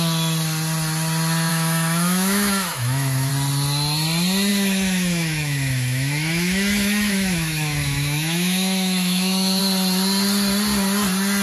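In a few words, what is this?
power tool engine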